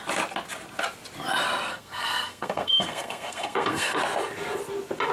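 Jigsaw puzzle pieces clicking and rustling in a cardboard box as a hand rummages through them, with a man breathing audibly between the clicks.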